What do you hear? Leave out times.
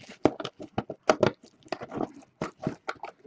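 Plastic wrapping crinkling and tearing as a trading-card box is unwrapped by hand.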